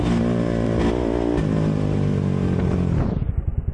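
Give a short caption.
KTM RC200's single-cylinder engine through an SC-Project aftermarket exhaust, accelerating and shifting up: the pitch climbs and drops back at each gear change, over and over.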